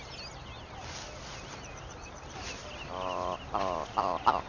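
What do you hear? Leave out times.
Male willow ptarmigan giving its territorial display call.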